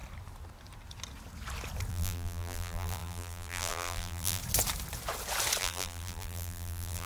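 Water sloshing and splashing in shallow water, in swells of about a second or two that come from about one and a half seconds in and again around the middle, over a steady low rumble of wind on the microphone.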